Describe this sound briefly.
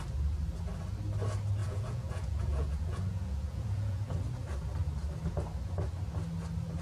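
Soft pastel stick scratching and dabbing on paper in short, irregular strokes, over a low steady hum.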